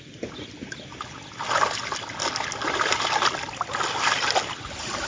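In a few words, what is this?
water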